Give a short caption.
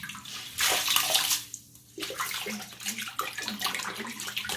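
Tap water running into a bathroom sink while a sponge scrubs the wet basin.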